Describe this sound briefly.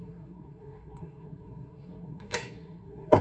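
Metal spoon tapping and scraping against the inside of a plastic blender jar while scooping out crepe batter.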